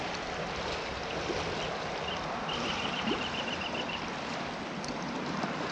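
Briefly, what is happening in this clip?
River current flowing steadily past: an even rush of moving water.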